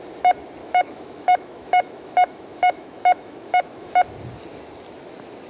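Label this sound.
metal detector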